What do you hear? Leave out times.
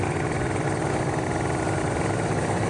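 Kawasaki Ninja RR 150's two-stroke single-cylinder engine running at low revs as the bike rolls slowly, its pitch rising and falling a little. Engines of other motorcycles riding close ahead mix in.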